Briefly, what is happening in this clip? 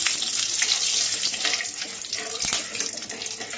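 Whole spices (green and black cardamom, cinnamon, cloves, star anise) sizzling in hot oil in a steel kadai just after being tipped in, stirred with a metal spatula.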